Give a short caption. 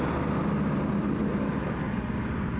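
AIFO GEC 500/2 500 kVA diesel generator set running steadily, a constant low drone.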